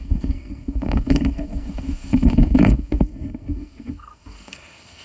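Handling noise from a recording device being moved close to its microphone: a string of knocks and rustles over a low rumble, louder around two seconds in, then dropping to quiet about four seconds in.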